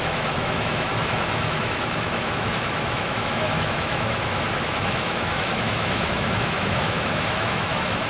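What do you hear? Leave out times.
Steady low noise of a moving vehicle's engine and tyres on a rain-wet road.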